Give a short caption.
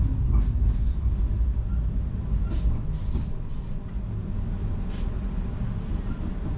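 Toronto streetcar running along its rails, heard from inside the car: a steady low rumble with a faint whine that rises and falls, and scattered clicks and knocks.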